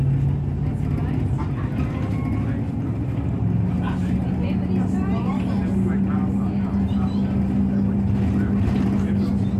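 A bus's engine and road noise heard from inside the cabin while the bus drives along. About three and a half seconds in, the engine's hum steps up to a higher, steady note as it accelerates.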